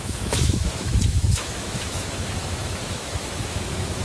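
Wind rumbling on the microphone, uneven and stronger for the first second and a half, with a few faint clicks.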